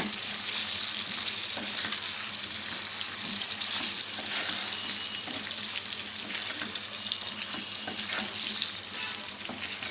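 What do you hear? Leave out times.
Whole peeled potatoes sizzling in a pan of spiced masala gravy.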